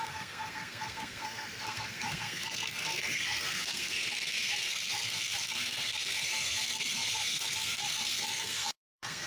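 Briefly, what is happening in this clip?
HO scale Bachmann model train running on plastic-roadbed sectional track.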